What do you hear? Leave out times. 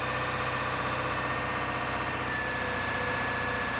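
International T444E 7.3L V8 diesel running at a steady idle, driving the PTO hydraulics of an Altec digger derrick while the boom is worked.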